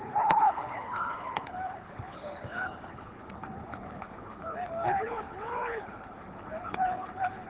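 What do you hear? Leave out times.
Scattered shouts and calls from soccer players and spectators, overlapping. A few sharp knocks cut through.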